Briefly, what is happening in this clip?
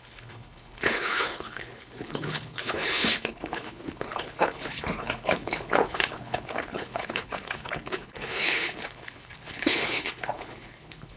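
Close-miked eating: big bites of fried chicken dipped in cheese sauce, chewed with dense crackling and wet mouth sounds.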